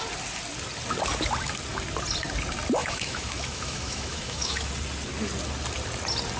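Water trickling faintly at a pond, with scattered small drips making short rising plinks.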